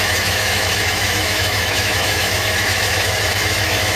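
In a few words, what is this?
engine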